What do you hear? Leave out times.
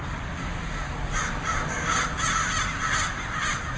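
A flock of crows cawing.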